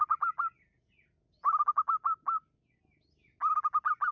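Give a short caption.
Zebra dove (perkutut) cooing.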